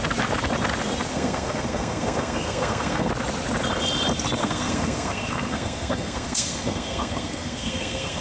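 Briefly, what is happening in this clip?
Bajaj CT100 motorcycle on the move: its small single-cylinder four-stroke engine running steadily under road and wind noise, with city traffic around.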